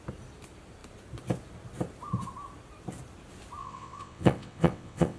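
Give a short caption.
A knife chopping on a wooden chopping block: a few single chops.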